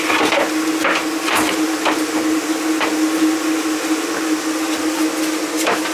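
Luxury vinyl planks being pressed and tapped into place by hand: several sharp knocks and clicks in the first three seconds and one more near the end, over a steady hum.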